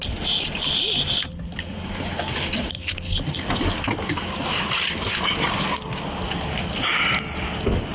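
Rustling, scraping and knocking from a police body-worn camera as its wearer moves and gets out of a patrol car, in irregular bursts, with one sharp thump about seven and a half seconds in.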